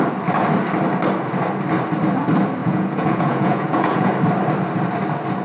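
A large petrol station fire burning: a steady roar crossed by sharp crackles and pops about once a second.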